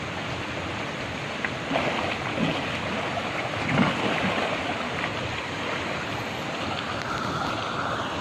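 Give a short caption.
River water rushing steadily, with the wash and small splashes of people moving and swimming through it.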